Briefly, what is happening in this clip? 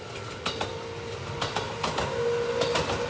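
Two-car electric sightseeing train La Malle Setouchi passing close by, its wheels clacking in rapid runs over the rail joints.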